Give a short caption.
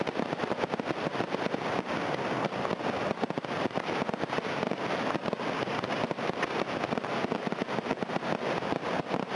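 Aerial fireworks display: many shells bursting in quick succession, a continuous barrage of bangs and crackle with no pause between reports.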